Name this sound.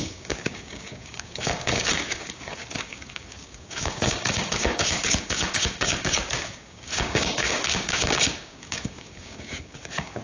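playing cards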